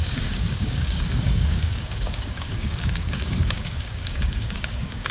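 Cooking on a lightweight wood-burning hot tent stove: a steady crackling hiss over a low rumble, with a few sharp clicks near the end.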